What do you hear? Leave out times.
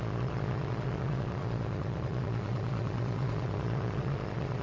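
Large vehicle engine idling with a steady, loud low drone.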